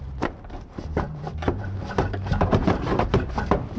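Scattered light clicks, taps and scrapes of hands and a tool working up under a car around the exhaust downpipe, over a faint steady low hum.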